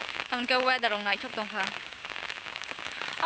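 Steady rain pattering on the surface of a pond. A voice sounds over it in the first half and again near the end.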